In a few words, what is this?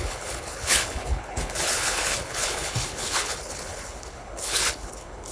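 footsteps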